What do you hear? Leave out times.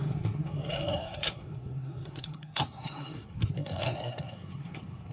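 Plastic press-and-go toy scooters: sharp clicks as the toys' heads are pressed down, and a whirring from their gear mechanisms as they roll across a hard tabletop, over a steady low hum.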